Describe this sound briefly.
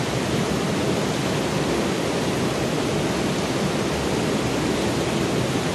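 Steady rushing of a shallow, rocky creek as its water runs over stones, an even, unbroken sound with no changes.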